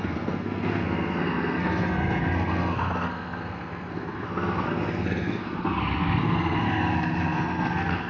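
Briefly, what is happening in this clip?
Small tractor's engine running steadily close by as it hauls a trailer spreading stone chippings onto fresh tar; its note rises and falls at times.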